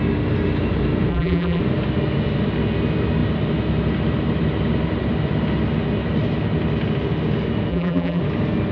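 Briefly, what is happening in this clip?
Scania L113CRL bus's turbocharged 11-litre straight-six diesel heard from inside the cabin: the engine pulls with a high, rather loud turbo whine.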